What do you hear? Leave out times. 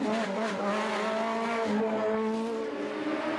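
A sports-prototype race car's engine being worked hard through a slalom, its pitch rising and falling again and again as it accelerates, lifts off and shifts between the cones.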